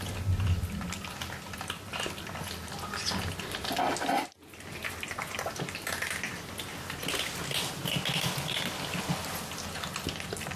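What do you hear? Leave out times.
Sphynx kittens eating wet cat food from stainless steel bowls: a steady stream of small wet chewing, licking and smacking clicks.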